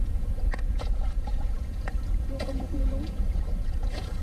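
Low, steady rumble of water and wind around a small fishing boat's hull, broken by a few sharp knocks and a faint voice in the background.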